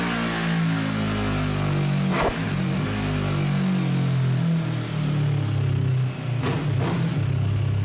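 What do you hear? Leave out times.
Kawasaki ER-6n parallel-twin engine through an aftermarket Mivv exhaust.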